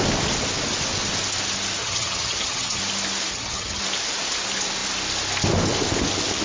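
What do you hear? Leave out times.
Steady heavy rain with thunder.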